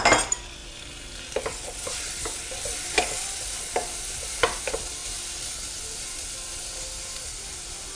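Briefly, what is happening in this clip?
Garlic sizzling in butter in a pan while a utensil stirs it, with knocks and scrapes of the utensil against the pan.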